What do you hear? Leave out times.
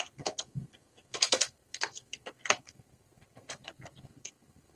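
Typing on a computer keyboard: a run of irregular key clicks.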